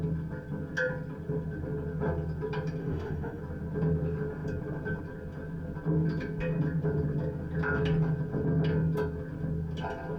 Netzow, Templin, Deutschland - iron furnace at work (contact)
(Sony PCM D50, DIY stereo contact mics)
Templin, Germany, 17 December 2016